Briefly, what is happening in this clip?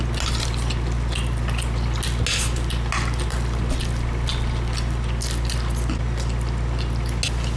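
Forks and a spoon clicking and scraping against plates, with eating and mouth sounds from two people eating macaroni. About a dozen scattered sharp clicks sound at irregular intervals over a steady low hum.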